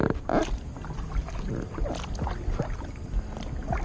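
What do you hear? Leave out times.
Kayak paddle strokes.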